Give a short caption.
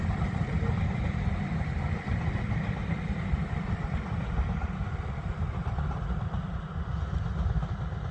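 A steam-hauled passenger train, headed by BR Standard Class 5 locomotive No. 73082, running past close by with a heavy, continuous rumble. The sound fades slowly as the train draws away.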